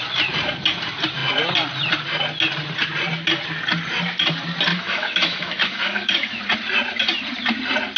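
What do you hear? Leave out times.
Metal lever hand pump on a water well being worked steadily.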